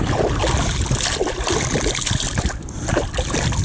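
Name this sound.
water splashing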